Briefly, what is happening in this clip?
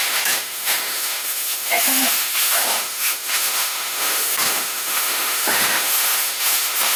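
Rustling and knocking as a person climbs up onto a wooden loft bed and settles onto a sleeping bag.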